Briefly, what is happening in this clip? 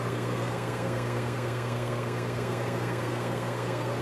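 Film projector running: a steady motor and fan hum with a strong low drone and an even hiss, unchanging throughout.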